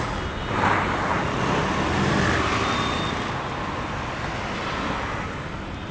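Steady street traffic din with vehicle engines running, a brief swell about half a second in.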